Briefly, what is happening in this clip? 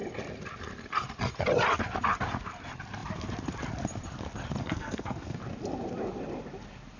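A group of greyhounds galloping past over grass.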